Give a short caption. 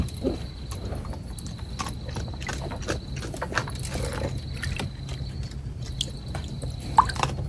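Raccoon eating grapes: faint, scattered wet chewing and biting clicks with an occasional louder click.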